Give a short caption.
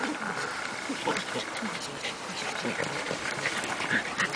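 Shetland sheepdog puppies and adult dogs at play: scattered small yips and whimpers.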